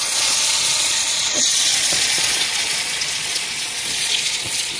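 Oil sizzling and bubbling as food deep-fries in a steel wok over a wood fire, a steady hiss with one sharp click about one and a half seconds in.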